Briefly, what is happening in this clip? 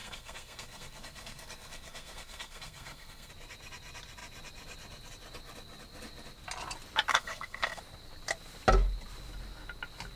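Toothbrush scrubbing teeth in quick, steady back-and-forth strokes.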